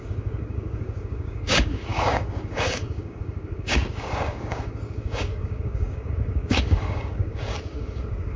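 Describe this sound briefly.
Irregular scraping and rustling.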